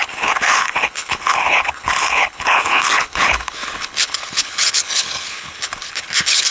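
Irregular crunching and rustling close to the microphone from a gloved hand and ski jacket handling the camera. It lasts about three and a half seconds, then settles to faint noise.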